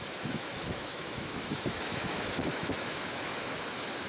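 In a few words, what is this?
ocean waves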